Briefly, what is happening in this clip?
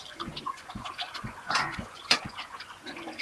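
Ladle clinking against a metal pot and bowl while scooping out a coconut-milk stew, with small splashes and drips of liquid.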